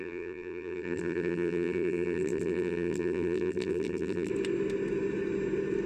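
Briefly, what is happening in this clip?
Scattered quiet clicks and ticks.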